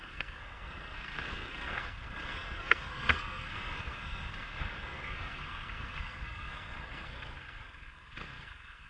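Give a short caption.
KTM 500 dirt bike's single-cylinder four-stroke engine running under load on a rough dirt trail, with clatter from the bike over the ground.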